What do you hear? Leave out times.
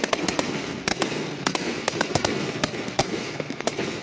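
Aerial fireworks bursting overhead without a break.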